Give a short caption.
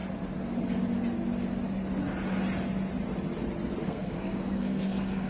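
An old Mercedes-Benz truck's engine running steadily with a held low hum while it pulls a string of loaded rail wagons.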